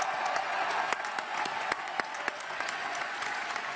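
Large audience applauding steadily, a dense patter of many hands clapping.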